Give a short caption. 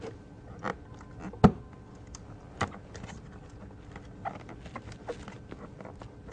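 Scattered clicks and knocks of a carbon-fibre-skinned engine cover being pressed down by hand onto its rubber grommets.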